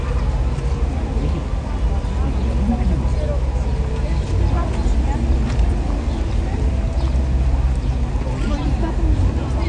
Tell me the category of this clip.
Soundscapes > Urban